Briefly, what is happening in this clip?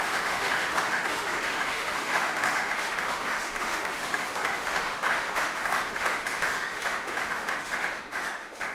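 Audience applauding.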